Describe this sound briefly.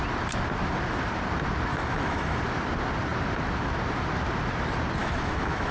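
Steady wind rumbling on the camera microphone over the wash of river water around a kayak.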